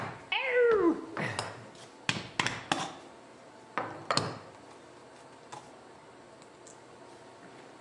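A short cry of "ow!" about half a second in, falling in pitch, among clicks and knocks of a plastic gallon jug of mineral oil being handled and its neck pulled open.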